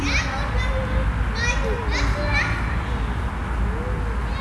The green areas amongst apartment blocks here are quiet spaces in the center of the city. There is not so much activity. Busy roads are distant while children playing close by. A helicopter passes by sounding loud for a moment. Sirens come and go.
Trams rumble on the main roads contributing to the constant bass frequencies that permeate many city areas.
Deutschland, 1 September 2021